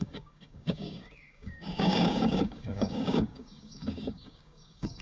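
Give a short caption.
Plastic clicks and scraping as a Nissan Qashqai's tailgate handle trim is worked free of the boot lid.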